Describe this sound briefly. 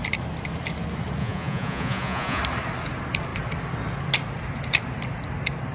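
Scattered light clicks and scrapes of a screwdriver working the small float-bowl screws on a leaf-blower carburetor, the bit camming out of the screw heads, over a steady low hum.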